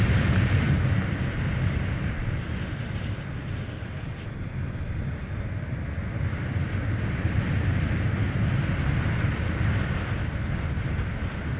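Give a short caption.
Wind rushing over the microphone and tyre noise from a Volta BCN Sport electric motorcycle riding at road speed, a steady low rumble with no engine note.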